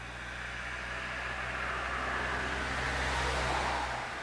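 A car passing on the road: its tyre and engine noise swells to a peak about three and a half seconds in, dropping in pitch as it goes by, then fades. A low steady hum underneath cuts off near the end.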